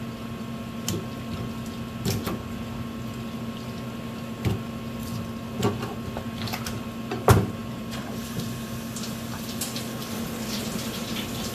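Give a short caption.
A kitchen knife knocking sharply on a plastic cutting board several times.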